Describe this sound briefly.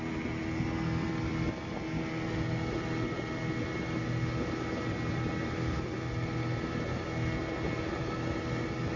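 Motorboat engine running steadily at speed, with the rush of wind and churning water from the wake.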